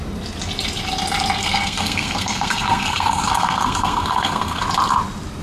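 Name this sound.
pouring water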